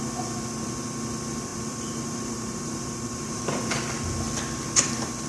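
Electric pottery wheel running with a low steady hum while a clay cup is thrown on it, with a few faint clicks and taps in the second half.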